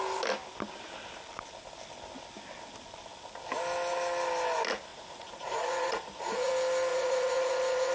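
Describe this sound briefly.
Solarbotics 30:1 plastic gear motor with a Lego wheel, running with a steady whine in four short runs as it is switched on and off.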